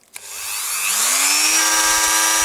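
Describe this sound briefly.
Dremel rotary multitool at speed setting 8, its thin cut-off wheel grinding through a thick copper power cable held in a vise. The motor spins up to a steady high whine, its pitch sagging several times as the wheel bites under load.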